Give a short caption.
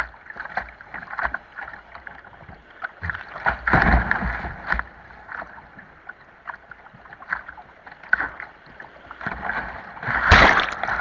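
River water rushing and splashing against a kayak's bow as it runs a small rapid.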